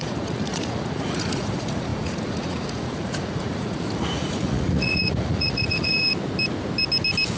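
Metal detector beeping on a buried metal target: short beeps at one steady pitch, starting about five seconds in, some in quick runs, over a steady background hiss.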